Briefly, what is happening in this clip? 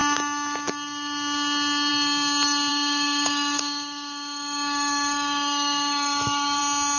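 Small 12-volt DC water pump motor running steadily with a constant whine and hum, with a few light clicks of handling.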